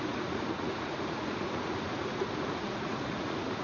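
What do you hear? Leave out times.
Waterfall pouring into its pool: a steady rush of falling water.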